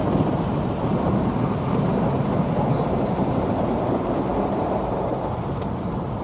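Automatic tunnel car wash pouring water and foam over the car, heard from inside the cabin as a steady, muffled rushing wash, easing off slightly near the end.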